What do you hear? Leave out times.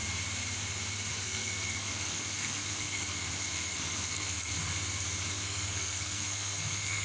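Steady machine hum and hiss with a thin, high, constant whine, unchanging throughout.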